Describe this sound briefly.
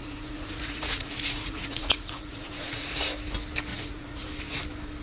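A person chewing food close to the microphone, with scattered sharp smacking and clicking mouth sounds. A faint steady low hum runs underneath.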